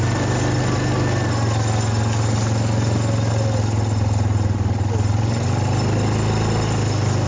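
Engine of a vehicle towing a skier on a rope over snow, running steadily at an even pitch.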